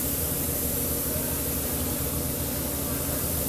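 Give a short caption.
Gravity-feed paint spray gun on a compressed-air hose, spraying paint onto a car's door panel: a continuous, even hiss of air and atomised paint over a steady low hum.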